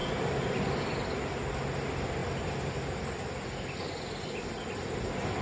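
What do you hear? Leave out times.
Outdoor morning ambience.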